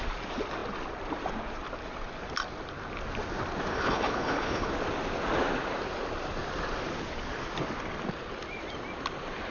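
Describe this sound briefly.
Small waves washing against granite jetty rocks, with wind rumbling on the microphone.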